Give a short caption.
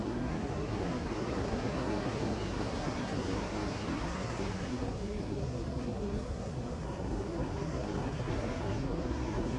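Ocean surf breaking and washing up a sandy beach, a steady rush of water, with wind buffeting the microphone.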